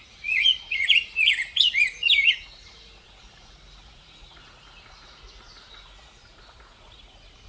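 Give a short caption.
Male rose-breasted grosbeak singing.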